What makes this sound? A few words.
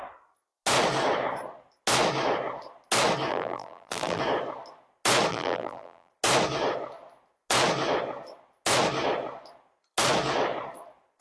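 pistol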